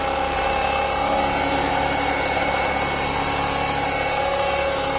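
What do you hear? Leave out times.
Electric Align T-REX 450 model helicopter in flight: a steady high whine from its motor and gearing over the whir of the rotor.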